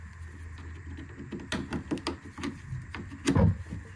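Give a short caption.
Flathead screwdriver prying and sliding small screw clips off a plastic headlight assembly: scattered clicks, scrapes and light knocks.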